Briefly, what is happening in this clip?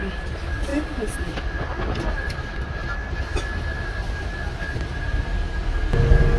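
Coach bus cabin while driving on a highway.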